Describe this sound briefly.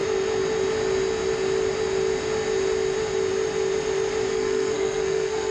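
Motors and propellers of a 7-inch FPV quadcopter running at a steady cruising pitch, a constant whine over a hiss of air noise, recorded close on the quad's onboard GoPro Session.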